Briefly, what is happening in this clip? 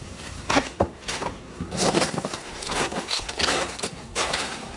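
Hand demolition of an old house's wall.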